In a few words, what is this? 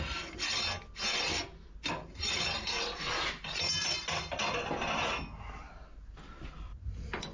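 metal bar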